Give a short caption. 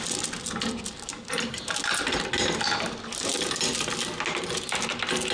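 Metal hand tools and hardware clinking and clicking in quick, irregular taps, the sound of work with spanners, nuts and washers on a car's engine mounting.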